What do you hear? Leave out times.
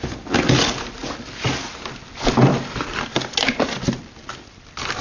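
Cardboard box being unpacked by hand: flaps scraping open, crumpled packing paper rustling as it is pulled out, and plastic-wrapped parts crinkling. A series of short rustles.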